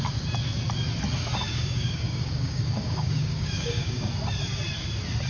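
Outdoor ambience: a steady low rumble with faint scattered ticks and rustles and faint high chirps in the background.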